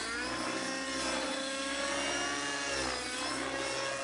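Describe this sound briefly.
Align T-Rex 600 Nitro RC helicopter's nitro glow engine and rotors whining at high speed, the pitch dipping and rising again and again as it flies aerobatic manoeuvres. It is a new helicopter being broken in.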